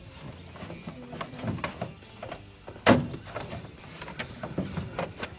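Scattered knocks, taps and clatter against the hull of an aluminum jon boat, with one sharp, loud knock about three seconds in.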